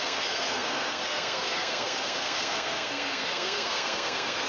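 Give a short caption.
Freight train of autorack cars rolling past close by: a steady, loud noise of wheels on rail with a faint, thin, high squeal from the wheels held throughout.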